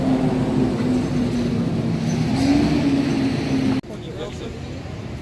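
A road vehicle's engine running steadily nearby, its pitch rising briefly about two and a half seconds in, cut off suddenly about three and a half seconds in and followed by quieter street noise.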